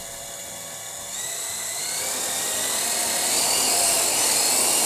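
Syma X6 quadcopter's four small electric motors and propellers whining, the pitch and loudness climbing steadily from about a second in as the throttle is pushed up.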